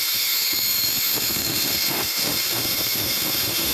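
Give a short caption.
Electric angle grinder with an abrasive disc grinding a weld bead off the steel tube of a Hyva three-stage hydraulic tipper cylinder, running steadily under load. The weld is being ground off so the cylinder stage can be drawn out without it tearing the seal kit of the next stage.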